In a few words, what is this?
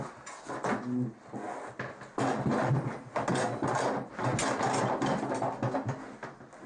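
outdrive handling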